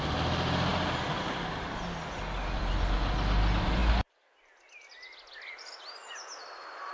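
Steady wind rush and rumble on a moving cyclist's microphone that cuts off abruptly about three and a half seconds in. After a moment of silence, faint birdsong, short chirps, comes in over a soft hiss.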